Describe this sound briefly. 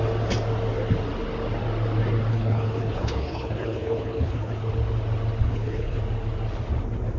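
Steady low drone of aircraft and ground machinery on an airport apron.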